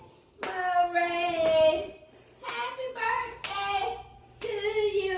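A young girl singing in four short, high-pitched phrases with held notes while clapping her hands, a clap at the start of each phrase.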